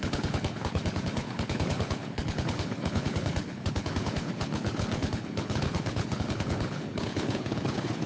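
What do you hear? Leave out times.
Sustained machine-gun fire from guns mounted on a riverine patrol boat: rapid shots in long, dense strings.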